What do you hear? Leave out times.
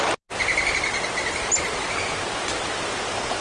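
Shallow river rushing steadily over a stony bed, with birds chirping now and then above the water.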